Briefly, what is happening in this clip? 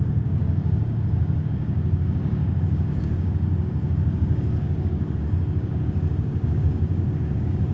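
MAN Lion's City city bus's diesel engine idling steadily as a low rumble.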